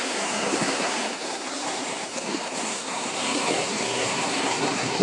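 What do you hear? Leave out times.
The Urrin River in spate, its swollen brown water rushing steadily after heavy overnight rain.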